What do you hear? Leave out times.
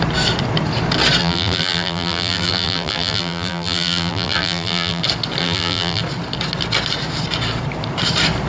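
Hands handling a wooden mousetrap car while loading it: the CD wheels are turned backwards to wind the string onto the axle, giving a busy run of small scrapes, rubs and clicks from wood, string and plastic.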